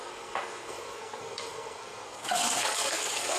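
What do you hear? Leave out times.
Crane Atlas toilet flushing.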